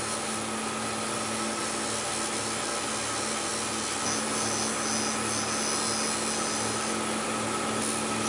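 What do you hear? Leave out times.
Electric bench grinder running at steady speed while the telephone handset is pressed against its spinning wheel, a constant motor hum under a rough grinding, rubbing noise.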